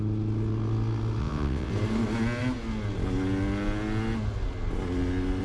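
Aprilia RS 125 single-cylinder engine heard from the rider's seat with wind noise. It runs steadily at first, then revs up in three rising runs with short drops between them, as the bike accelerates up through the gears.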